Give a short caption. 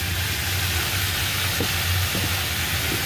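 Vegetables and shrimp sizzling steadily in a nonstick frying pan over a gas burner.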